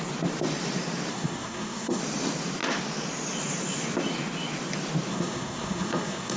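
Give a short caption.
Scattered light clicks and taps of small parts being handled as a rubber lip seal and a steel socket are worked against a plastic outboard water pump housing.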